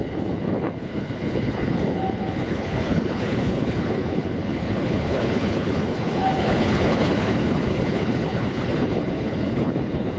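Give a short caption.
285 series Sunrise Seto/Izumo sleeper electric train running through the station without stopping: a steady rumble and rattle of wheels on rail.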